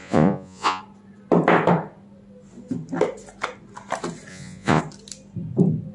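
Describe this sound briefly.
Cardboard smartphone retail box being opened by hand: a series of about ten separate knocks, taps and scuffs as the lid is slid off and the box and phone are handled on a wooden table.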